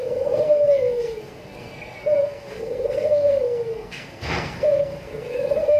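A dove cooing in a repeating phrase, a short note then a longer one that slides down, about every two and a half seconds, three times. A faint knock comes about four and a half seconds in.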